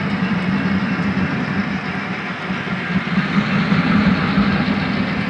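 HO-scale model passenger train running by behind a pair of GP9 diesel locomotives: a steady rolling rumble with a constant low hum.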